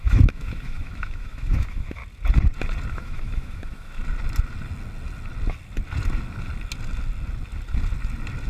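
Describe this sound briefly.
Mountain bike riding fast down a rough dirt trail: a continuous rush of wind on the microphone and tyre noise, broken by frequent knocks and rattles as the bike hits bumps and stones.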